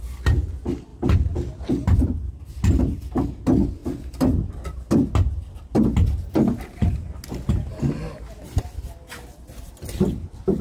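Wind buffeting the microphone as a steady low rumble, with irregular knocks and taps, two or three a second.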